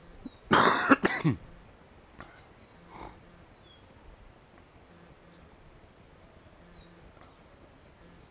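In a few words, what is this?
cough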